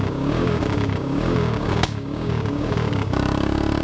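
An engine revving, its pitch rising and falling in repeated blips, with a sharp click about two seconds in. It settles to a steadier held pitch near the end.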